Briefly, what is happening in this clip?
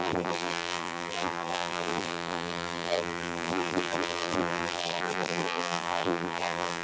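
Cardboard and plastic packaging being handled and pulled out of a glass aquarium, with rustling, scraping and irregular knocks.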